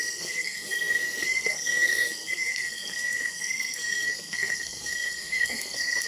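Crickets or similar night insects chirring: a steady high-pitched trill broken into short repeated pulses.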